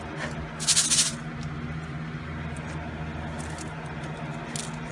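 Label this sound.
pouring seeds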